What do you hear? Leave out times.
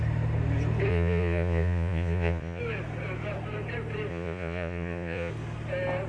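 An engine running steadily under people's voices.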